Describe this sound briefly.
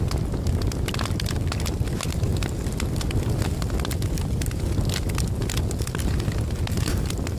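Wood campfire burning, crackling with irregular sharp pops, a few of them loud, over a steady low rumble.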